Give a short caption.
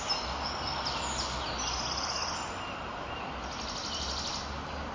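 Woodland birds singing, many short chirps and trills from several birds.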